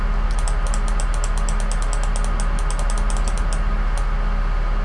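Computer keyboard keys clicking in a quick run for about three seconds, then one more click, as a number is typed in. A steady low electrical hum runs underneath.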